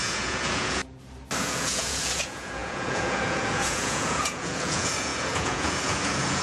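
Steady mechanical din of a concrete block production line's loading and conveying equipment running, with a brief drop in sound about a second in.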